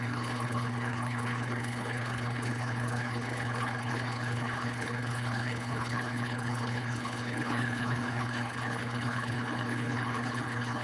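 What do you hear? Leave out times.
Scattered sharp metallic clicks and knocks with quiet between them.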